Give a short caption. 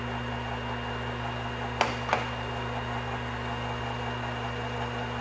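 Metal lathe spindle set to 320 RPM, running with a steady hum and a gear whine of several fixed tones.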